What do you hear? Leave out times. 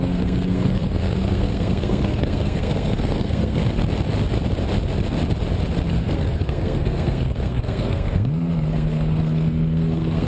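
1998 BMW E36 M3's straight-six engine driven hard on a race track, heard from outside the car.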